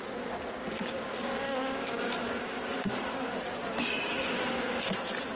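Honeybees buzzing in a steady, slightly wavering hum over an open honey super, with three light knocks about two seconds apart as the wooden frames are handled.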